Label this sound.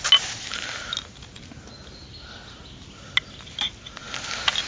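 blade on wood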